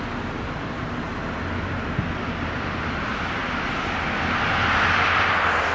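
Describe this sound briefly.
Road traffic on a street.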